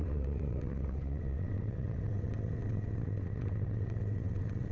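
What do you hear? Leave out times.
Onboard riding sound of a 2018 Honda Africa Twin DCT: loud wind rush on the microphone over the parallel-twin engine running steadily at road speed. The engine note shifts a couple of times.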